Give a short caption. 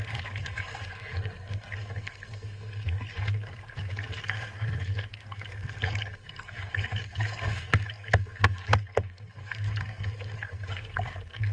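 Small waves lapping and sloshing against the hull of a stand-up jet ski, close to the mounted camera at the waterline, over a steady low rumble, with a few sharp knocks and splashes.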